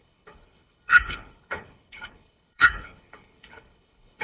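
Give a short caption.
A series of irregular knocks and clicks, about a dozen, several with a brief ring.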